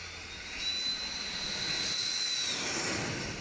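Jet engines of a small twin-engine jet with rear-mounted engines on landing approach, passing low overhead. The rush of the engines swells, with a steady high whine that cuts off as the aircraft goes over about two and a half seconds in, then the rush eases off.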